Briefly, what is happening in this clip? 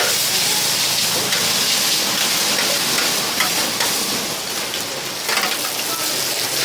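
Noodles sizzling on a flat metal griddle while a metal spatula scrapes and clacks against the plate as they are stir-fried, a steady hiss broken by many quick sharp clicks.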